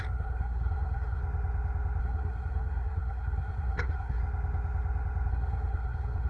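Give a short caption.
Fishing boat's engine running steadily under way, a deep drone with a steady whine on top.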